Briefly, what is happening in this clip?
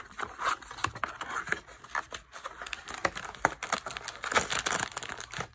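Wrapping on a Yu-Gi-Oh! booster box being torn and crinkled by hand.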